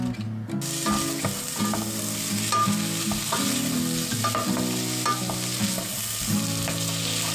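Chopped onions sizzling in a hot stainless steel saucepan, the sizzle starting about half a second in, with a spatula stirring them and scraping and knocking against the pot several times.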